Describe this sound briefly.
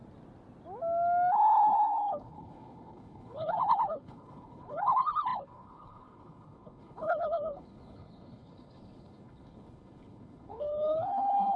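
Common loons calling across a lake.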